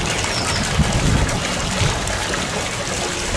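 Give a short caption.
Steady splashing and trickling of water from small fountain jets set in a lawn.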